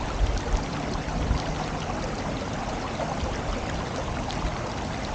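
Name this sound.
stream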